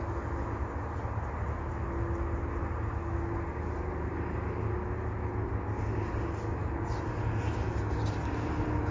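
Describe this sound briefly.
Distant highway traffic heard through an open window.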